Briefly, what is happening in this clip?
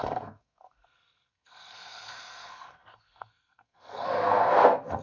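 Latex balloons being blown up by mouth.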